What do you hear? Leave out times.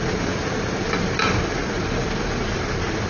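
Apple slices cooking in butter and sugar in a frying pan on the stove: a steady low sizzle under a faint hum.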